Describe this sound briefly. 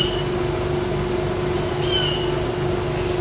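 Outdoor insect chirring, a steady high hiss, with a few short chirps falling in pitch and a faint steady hum underneath.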